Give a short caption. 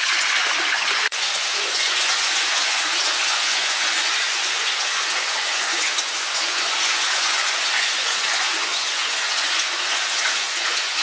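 Steady rush of running water, an even hiss that never breaks or changes.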